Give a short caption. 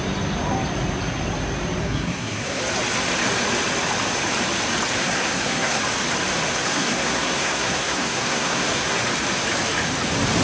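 Shallow rocky stream rushing over stones.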